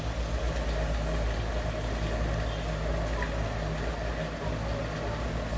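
A steady low mechanical hum, like a motor running, with no speech over it.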